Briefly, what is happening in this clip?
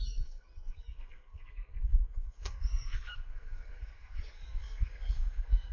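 Birds chirping and calling in short separate bursts.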